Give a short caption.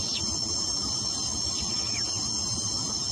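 Dense chorus of crickets or katydids: several steady high-pitched trills held without a break.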